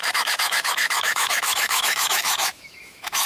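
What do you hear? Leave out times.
Coarse diamond plate of a Work Sharp field sharpener scraped in quick, rapid back-and-forth strokes along a parang's steel edge, re-grinding a dulled edge to raise a burr.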